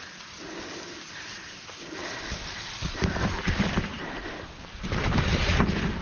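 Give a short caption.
Tall grass brushing and rustling against the camera as it pushes through.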